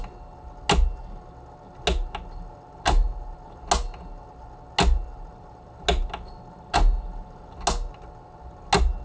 Sound effects > Other mechanisms, engines, machines
COMAv-Blue Snowball Microphone, CU Projector, Film, 8mm, Super 8, Switch, Toggle, Forward, Reverse Nicholas Judy TDC
Bell and Howell 8mm-Super 8 film projector forward-reverse switch toggling.
Blue-brand, Blue-Snowball, foley, forward, reverse